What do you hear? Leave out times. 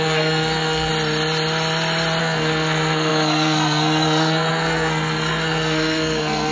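A small motor running at a steady pitch.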